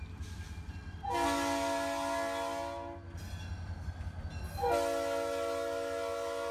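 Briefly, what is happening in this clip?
Diesel locomotive multi-chime air horn sounding the grade-crossing signal: long, long, short, long. The locomotive's engine and the wheels of the passing train rumble after it.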